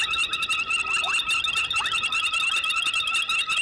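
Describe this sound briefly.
Night chorus of many frogs calling: several high, pulsing trills held continuously and layered together.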